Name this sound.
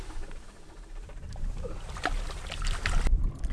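wind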